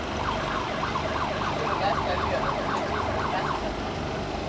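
A siren yelping in quick up-and-down sweeps, about four a second, over steady street noise; the yelping stops near the end.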